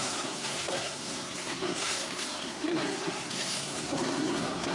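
Water splashing and sloshing, with a few sharp knocks.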